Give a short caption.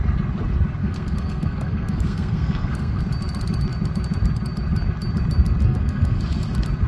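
Steady low rumble of wind buffeting the microphone, with faint light ticks now and then.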